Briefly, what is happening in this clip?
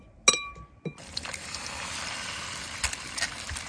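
A metal spoon clinks a few times against a ceramic bowl while stirring a dipping sauce.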